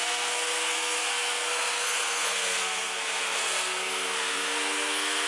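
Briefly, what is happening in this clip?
Electric angle grinder with a homemade paper disc, switched on and running at full speed with a steady whine and hiss.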